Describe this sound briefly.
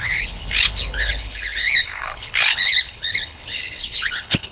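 Birds calling.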